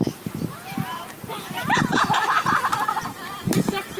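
Girls' voices calling out across a playing field, then a single sharp crack near the end, a softball bat hitting the ball.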